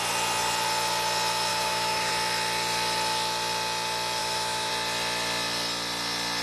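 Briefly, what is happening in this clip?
Gas burner firing into a homemade stove's steel fire tube.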